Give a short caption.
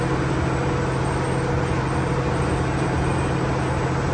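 A NovaBus LFS CNG city bus in motion, heard from on board. The Cummins ISL-G six-cylinder natural-gas engine and Allison six-speed automatic run with a steady low drone.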